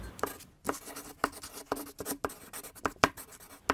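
Chalk writing on a blackboard: a quick run of short, irregular scratchy strokes, as in spelling out a word.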